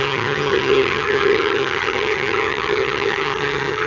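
Steady background hiss with a faint low hum, even throughout.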